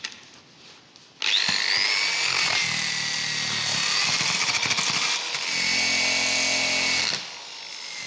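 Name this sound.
electric drill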